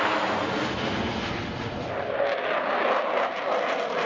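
Jet engine noise of the Su-27 and MiG-15 UTI fighters in flight, a loud steady rush with a tone falling in pitch at the start. A crackling texture joins in from about halfway.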